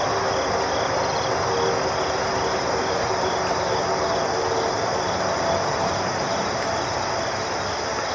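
Chorus of insects such as crickets: a steady high drone with a faint regular chirp pulsing about two to three times a second.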